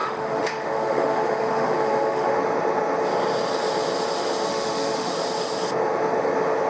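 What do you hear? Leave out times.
TOS SN63B lathe running with a steady whine while an indexable insert chamfers the outer edge of a metal wheel hub.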